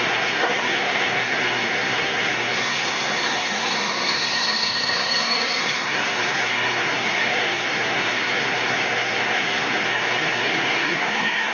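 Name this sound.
table saw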